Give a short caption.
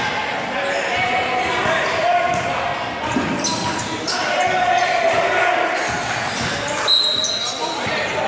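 Basketball bouncing on a hardwood gym floor during a game, mixed with players' voices and shouts in a large, echoing gym.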